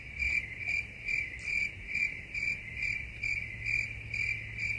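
Cricket chirping in a steady, high pulsing rhythm of about two chirps a second, over a faint low hum.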